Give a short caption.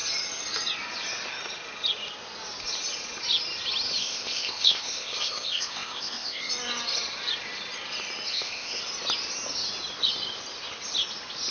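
Small songbirds chirping.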